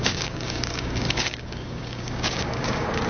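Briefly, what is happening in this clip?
Paper wrapping crinkling and rustling as a pasty in white paper is handled and unwrapped, with many small crackles over a low steady hum.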